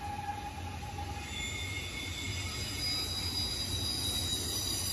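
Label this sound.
freight train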